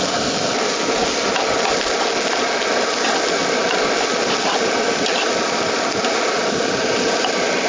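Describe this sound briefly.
Steak pieces sizzling in a frying pan on a canister camp stove, stirred and turned with tongs that scrape the pan.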